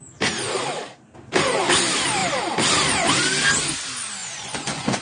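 Electric drill boring a hole into a wooden frame: a short burst, then a longer run whose whine dips and rises in pitch as the bit loads in the wood.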